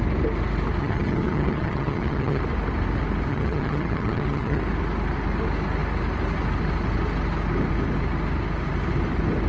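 Steady low rumble of slow, queuing city traffic, led by the engine of a double-decker bus just ahead.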